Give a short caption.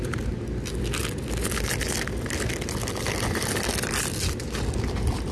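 Plastic biscuit wrapper and carrier bags being handled and torn open, crinkling and crackling in irregular bursts.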